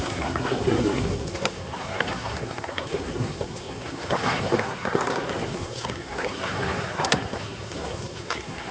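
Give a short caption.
Paddling on a river.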